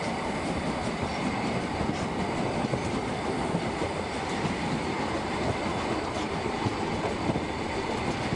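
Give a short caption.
H0-scale model trains running on the layout's track: a steady, fine rattling clatter of small wheels on model rails.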